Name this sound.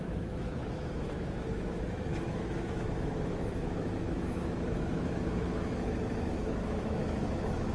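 road traffic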